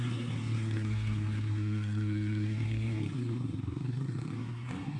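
Dirt bike engine running at a steady pitch, then revving unevenly, its pitch wavering up and down, as the bike rides over a dirt mound about three seconds in. It gets quieter near the end.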